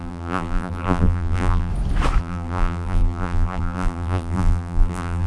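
Footsteps of a hiker walking, about two steps a second, each step a short crunch, over a steady low rumble on the microphone.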